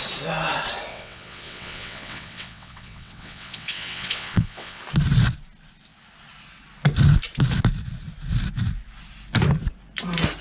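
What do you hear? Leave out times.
Ratchet wrench working loose the oil drain plug on a tractor's rear axle final drive: a few heavy knocks.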